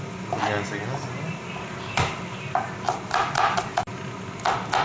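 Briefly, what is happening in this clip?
Large kitchen knife chopping garlic cloves on a wooden cutting board. It comes in runs of quick, sharp blade strikes on the board.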